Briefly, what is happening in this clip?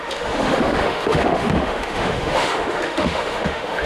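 Moving river water rushing and splashing against a plastic kayak hull, heard close from a bow-mounted camera, with irregular sharp splashes and knocks.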